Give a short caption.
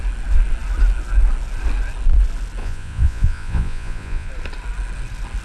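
A snowboard sliding and scraping over packed snow during a downhill run, with uneven low rumbling from wind buffeting an action camera's microphone.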